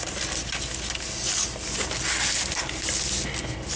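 Paper and card rustling and sliding as the pages and inserts of a handmade journal are handled and turned, with a few light taps and clicks; the rustling is loudest around the middle.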